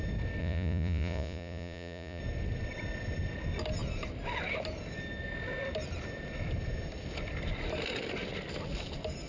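Axial Wraith RC rock crawler's brushed electric motor and gears running as it crawls over rock, with a few sharp clicks and knocks of tyres and chassis on the stone, a cluster about halfway through and another near the end. A low wind rumble on the microphone sits underneath.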